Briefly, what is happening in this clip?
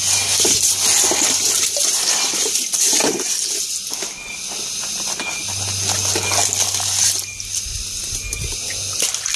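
A hand digging through wet sand and sloshing in muddy water, with squelching, scraping and splashing in quick, irregular bursts.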